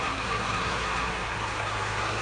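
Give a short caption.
Diesel engine of an XD926G two-ton wheel loader running under load as it works with its forks. Its speed rises and falls.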